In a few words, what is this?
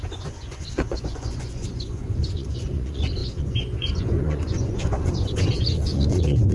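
bird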